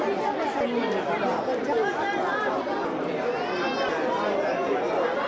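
Overlapping chatter of several men talking at once, a steady hubbub of conversation with no one voice standing out.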